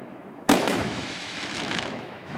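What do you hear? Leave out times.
Aerial firework shells bursting overhead one after another.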